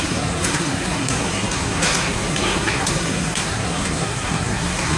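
Outdoor background of a steady low hum and hiss, with scattered sharp ticks and a few short chirps at irregular moments.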